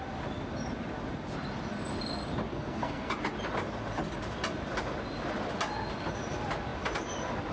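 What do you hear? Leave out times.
Passenger train running over a steel trestle viaduct: a loud rumble of the carriage wheels with many rail clicks and clatter.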